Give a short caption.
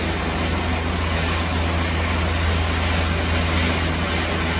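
Steady hiss over a low hum as vermicelli and vegetables are stir-fried in a pan on a gas stove.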